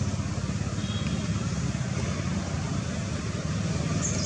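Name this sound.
traffic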